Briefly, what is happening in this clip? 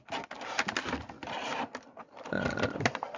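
Clear plastic blister tray crackling and clicking as an action figure is worked free of it by hand.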